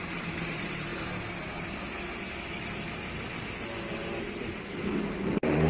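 Freshly overhauled Hyundai Elantra inline-four engine idling steadily. Near the end the sound cuts out for an instant and comes back louder.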